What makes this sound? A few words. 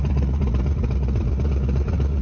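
motorcycle engine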